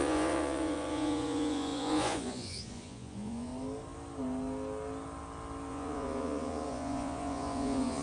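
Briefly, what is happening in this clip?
Engine of a drag-racing vehicle running at high revs under full throttle.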